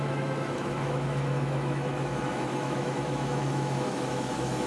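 Steady drone of the engine of the aircraft filming from the air, a low hum with several steady tones above it and no breaks.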